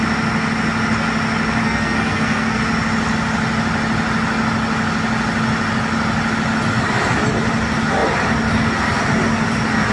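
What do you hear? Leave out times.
Track-laying machine's engine running steadily.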